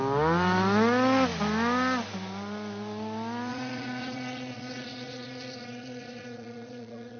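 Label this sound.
snowmobile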